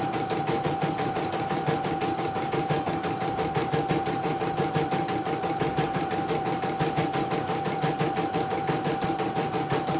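CNY portable computerised embroidery machine stitching: a steady, rapid run of needle strokes over a constant motor whine.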